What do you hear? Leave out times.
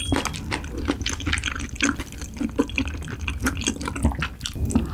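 Close-miked chewing of raw seafood: a steady run of short, wet mouth clicks.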